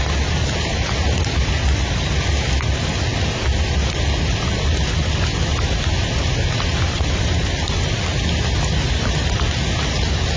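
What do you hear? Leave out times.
Steady outdoor noise.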